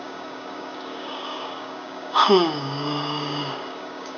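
A man yawning aloud: a little over two seconds in, a voiced yawn drops in pitch and holds one low note for over a second before fading. A small click follows near the end.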